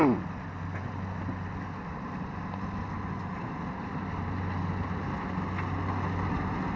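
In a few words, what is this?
combine harvester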